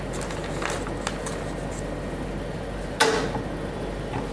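Steady electrical hum and room noise, with a few faint handling clicks as a hand reaches across the desk, and one brief sharper sound about three seconds in.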